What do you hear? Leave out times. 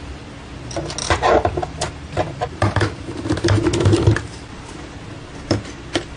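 Metal tweezers and a precision screwdriver clicking and tapping against the parts and aluminium housing of an opened iPad Air, with light handling knocks. The clicks come scattered and irregular.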